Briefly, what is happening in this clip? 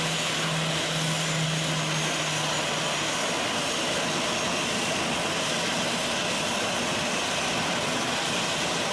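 Boeing 737-800's CFM56 jet engines running steadily as the airliner taxis.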